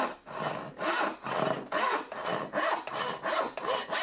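Hand sawing with a 12 TPI crosscut backsaw into a softwood board. Steady push-and-pull strokes rasp through the wood at about two strokes a second.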